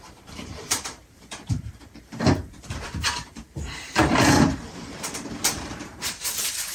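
Handling noise from a phone in a clear plastic case being held and turned in the hand: scattered soft clicks and rubs, with one louder bump about four and a half seconds in.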